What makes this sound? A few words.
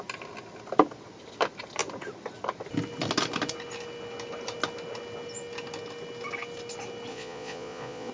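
hand tools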